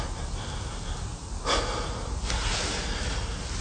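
A man breathing close to the microphone, with one long breath out about two seconds in, over a steady low rumble.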